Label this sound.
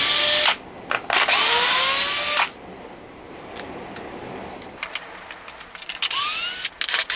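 drill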